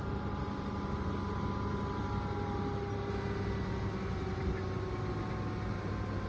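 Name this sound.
dump truck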